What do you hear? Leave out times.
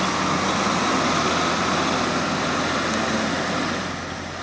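Diesel engine of a Pierce Enforcer aerial ladder fire truck running.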